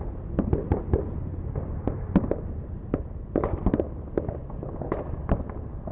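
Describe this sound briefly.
Fireworks going off.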